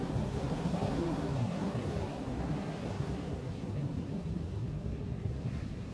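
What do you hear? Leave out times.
Rough sea surf breaking and washing up a sandy beach in a steady rush that swells louder with a few big waves, with wind buffeting the microphone.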